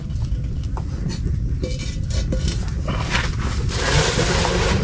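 Scraping and light knocks of cooking pots and utensils over a steady low rumble, with a short hiss about four seconds in.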